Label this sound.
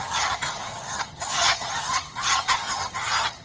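paint scraping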